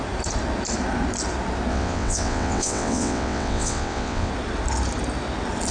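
Wet squishing and clicking as fingers mix rice with potato and egg curry on a plate and food is eaten by hand, in short uneven bursts a few times a second. A steady low rumble runs underneath.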